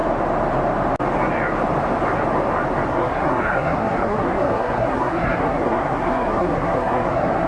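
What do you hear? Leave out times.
Steady cabin noise inside a Boeing 777-300ER airliner in flight: an even, unbroken rush of airflow and engine noise with no change in level.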